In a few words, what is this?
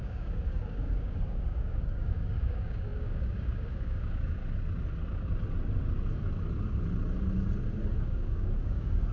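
bus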